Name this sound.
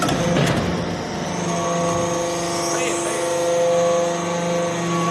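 hydraulic press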